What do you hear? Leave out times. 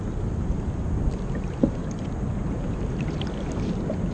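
Water splashing and lapping against the hull of a Kyosho Seawind RC sailboat under sail, with wind buffeting the deck-mounted camera's microphone as a steady low rumble.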